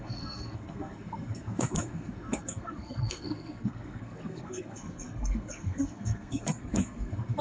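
A few sharp clicks of a computer mouse, the loudest near the end, with faint small ticks in between.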